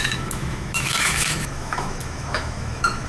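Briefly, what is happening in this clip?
Crushed ice tipped from a spoon into a glass tumbler, clattering and clinking against the glass in four bursts, with a few small ticks between them.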